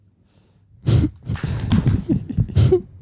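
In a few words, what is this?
human voice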